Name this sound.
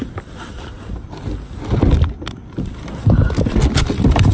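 handling noise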